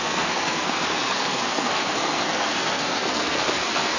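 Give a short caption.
Mountain stream cascading down a narrow channel between granite boulders.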